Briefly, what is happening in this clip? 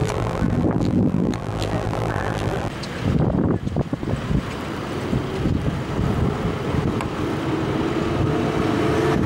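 Old farm machinery running.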